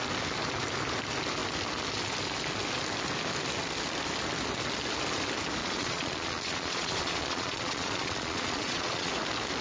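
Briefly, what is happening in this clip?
Heavy rain falling on a paved street and sidewalk, a steady even hiss.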